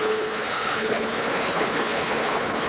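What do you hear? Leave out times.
Electric-motor-driven silage cutter running steadily while chopping green fodder stalks, a loud mechanical hum and rush of chopped material.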